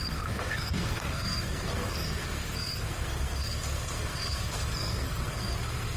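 An insect chirping steadily, one short high chirp about every two-thirds of a second, over a low steady rumble. A single sharp knock about half a second in.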